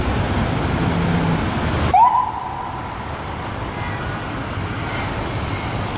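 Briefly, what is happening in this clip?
Fire engine working through heavy city traffic, its engine running under steady road noise.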